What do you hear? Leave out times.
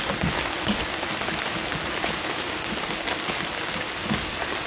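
Steady rain falling, with many separate heavy drops clicking onto a surface.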